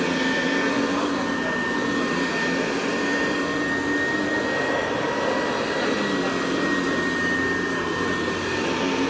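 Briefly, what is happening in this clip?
Hoover Deluxe Model 66 upright vacuum cleaner running steadily, its motor driving a CWP brushroll, with a steady high whine over the motor's hum.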